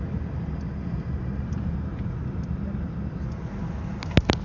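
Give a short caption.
Steady low rumble of road and engine noise from inside a moving car's cabin.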